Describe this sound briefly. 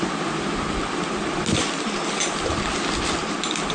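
Cardboard shipping box being opened by hand: packing tape pulled and flaps forced apart.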